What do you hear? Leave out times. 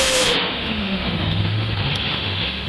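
A competition pulling vehicle's engine revving.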